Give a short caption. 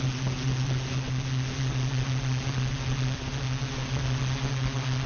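A multicopter's electric motors and 15x5.5 propellers running in flight, a steady hum close to the microphone.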